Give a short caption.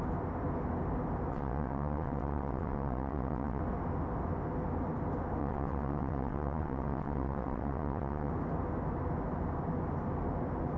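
Steady cabin noise of an Airbus A321-211 in flight, heard from a window seat beside the wing: the low, even roar of its CFM56-5B engines and the airflow, with a faint steady hum running through it.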